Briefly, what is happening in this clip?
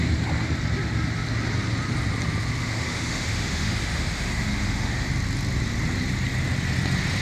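Classic cars, among them Morris Minor Travellers and an MGB roadster, driving slowly past one after another with their engines running.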